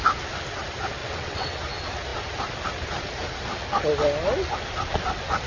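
A dog whining: a short, wavering whine about three and a half seconds in, with faint short squeaks scattered through the rest.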